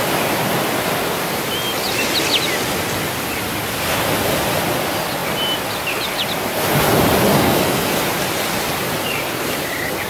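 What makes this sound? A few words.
ocean waves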